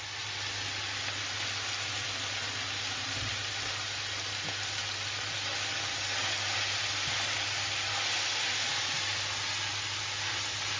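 Cubes of beef dusted with flour sizzling steadily in a hot non-stick frying pan as they brown, with a few soft knocks of a spatula stirring them.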